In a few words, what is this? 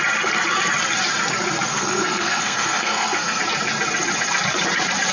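ambience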